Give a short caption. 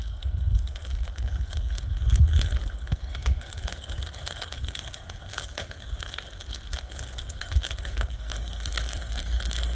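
Charcoal crackling and ticking in a shichirin grill under skewered miso-marinated fish.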